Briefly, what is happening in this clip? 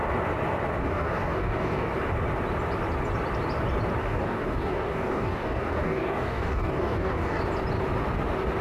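Freight train of tank wagons hauled by a DB class 152 electric locomotive, rolling steadily on the rails: an even running rumble of wheels and train.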